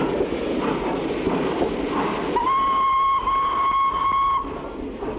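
Sharp Stewart 2-4-0 steam locomotive chuffing, then its steam whistle sounds a single steady note for about two seconds, starting about two and a half seconds in with a brief break partway through.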